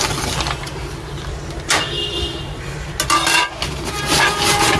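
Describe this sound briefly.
Kitchen handling noise: sharp clinks and knocks of crockery on the counter, and stretches of rustling as a paper bag is opened and okra taken out, over a steady low hum.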